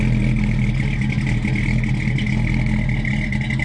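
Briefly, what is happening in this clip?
The 1950 GMC pickup's 350 small-block V8, bored 60 over and fed by dual four-barrel carburettors, running at a low, steady speed as the truck drives slowly away.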